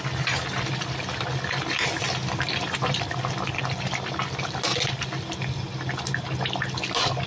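A metal spoon stirring coconut milk through a wok of bamboo-shoot stew: wet sloshing with small clicks and scrapes, and two louder knocks of the spoon against the pan, one a little past halfway and one near the end.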